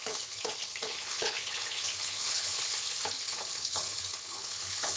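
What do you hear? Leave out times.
Chopped onions sizzling loudly as they hit hot oil with crushed garlic in a kadai, with a steel spatula clicking and scraping against the pan as they are stirred.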